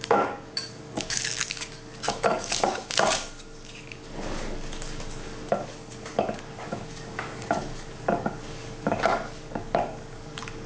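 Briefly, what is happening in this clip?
Scattered clinks, taps and rustles of a champagne bottle being handled among glass flutes on a counter while the top of the bottle is worked open, over a steady low hum.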